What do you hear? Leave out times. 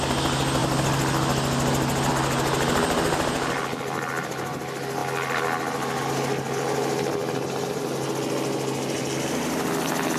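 Helicopters lifting off and hovering one after another: rotor and turbine/engine noise with a steady low hum whose pitch shifts several times.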